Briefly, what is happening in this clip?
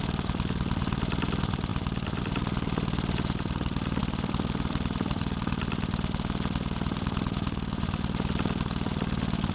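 1946 Maytag Model 72 twin-cylinder two-stroke engine running steadily with a fast, even firing beat. The owner says it is worn and crying out for new bushings and rings.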